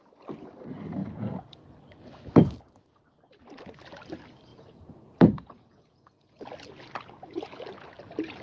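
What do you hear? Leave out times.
Kayak paddling.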